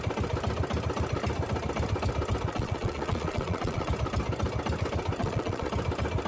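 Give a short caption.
Outrigger fishing boat's engine running steadily at low throttle for trolling, a fast, even chugging.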